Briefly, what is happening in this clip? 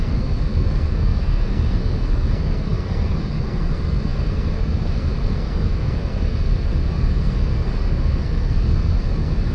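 Steady flight-deck noise of a Boeing 737-800 in flight: an even rush of air over the cockpit and engine noise, strongest in the low end and unchanging throughout.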